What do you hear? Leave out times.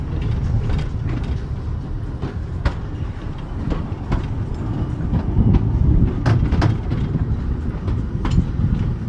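Steam-hauled narrow-gauge train (locomotive Urskog) moving off, heard from a carriage.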